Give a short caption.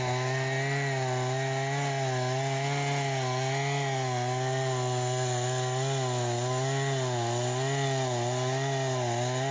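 Chainsaw running at high speed, ripping a log lengthwise into planks.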